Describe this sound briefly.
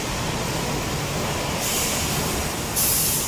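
Sawmill machinery running steadily as roller conveyors carry sawn timber and cants, with short high hisses several times.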